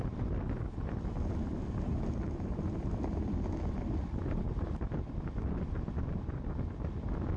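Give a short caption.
Wind buffeting the microphone of a camera on a moving road bike: a loud, steady rush of noise, heaviest in the low range, with no letup.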